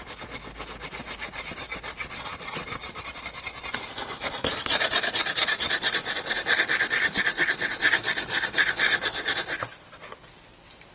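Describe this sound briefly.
Small steel wire brush scrubbing flaking paint off a metal model car body in rapid, scratchy strokes.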